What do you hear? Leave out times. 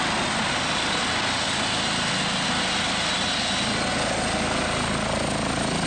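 Airbus H135 helicopter lifting off and climbing away: its twin turbine engines and rotors run loud and steady.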